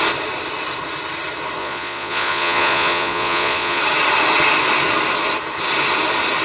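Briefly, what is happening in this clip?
Gas cutting torch hissing as it cuts through a brake chamber clamp bolt.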